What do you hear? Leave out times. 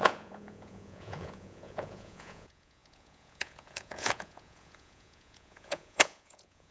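A hard plastic motorcycle top case being latched onto its rack: a series of sharp clicks and knocks.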